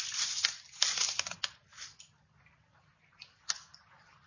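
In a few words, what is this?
dry leaves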